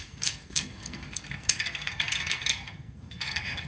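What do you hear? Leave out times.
Socket wrench working the main bearing cap bolts of a 5.7L HEMI engine block, giving sharp metallic clicks.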